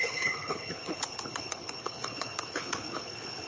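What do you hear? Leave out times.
Forest ambience.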